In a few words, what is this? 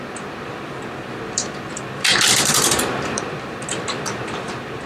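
computer keyboard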